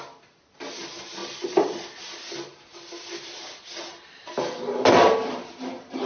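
Cloth rubbing a Cosori air fryer basket dry, with a light knock about two seconds in and a loud clunk about five seconds in as the basket is handled and set down on the table, then a smaller knock.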